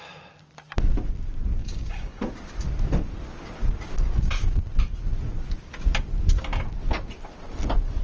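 Wind buffeting the microphone, starting suddenly about half a second in, with scattered knocks and clanks throughout.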